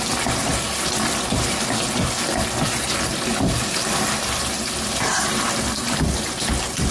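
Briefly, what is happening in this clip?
Metal utensil knocking and scraping irregularly against a non-stick wok while mashing soft-cooked aubergine, over a steady hiss.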